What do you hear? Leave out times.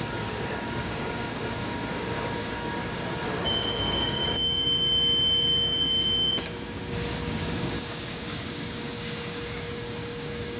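Tumble-belt shot blast machine running loudly as it blasts a load of coil springs.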